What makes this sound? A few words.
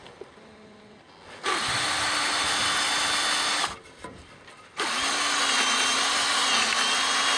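drill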